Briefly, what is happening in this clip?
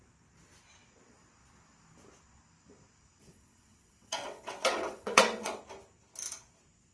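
Intermittent clanks and knocks of tools and metal body parts being handled while the seat and rear fenders of a Cub Cadet 126 garden tractor are unbolted.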